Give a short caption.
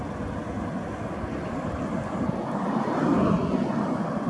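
Road traffic on a city street: cars and trucks driving past close by.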